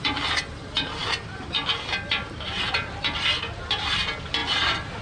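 Curved scraper scraping across a hot flat griddle as thin crepe batter is spread into swirls: a quick, uneven run of short scrapes, two or three a second, over a faint sizzle.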